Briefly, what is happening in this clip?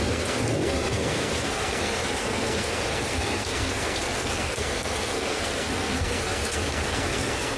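Heavy rain falling steadily.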